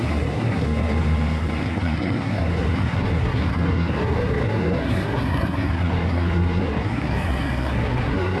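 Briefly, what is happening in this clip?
Intercity coach buses running and pulling out of a bus station gate, a steady engine rumble over traffic noise.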